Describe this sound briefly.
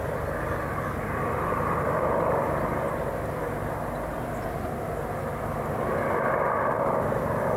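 A helicopter flying overhead makes a steady low rumble that swells and fades.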